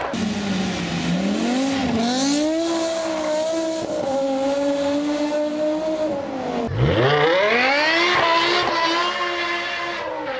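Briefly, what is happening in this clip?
BMW E60 M5's S85 V10 engine revving hard and accelerating, its pitch repeatedly climbing and dropping with the gear changes and throttle. Tyres squeal through a burnout.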